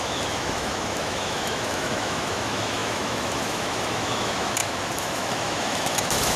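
Steady outdoor ambience: an even rushing hiss, with a few faint short high chirps and one sharp click about four seconds in.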